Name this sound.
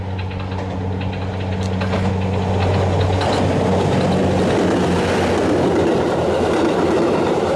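train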